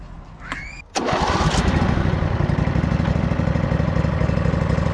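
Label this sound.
lawn tractor engine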